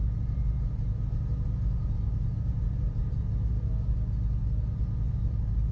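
Car engine idling while stopped, a steady low rumble.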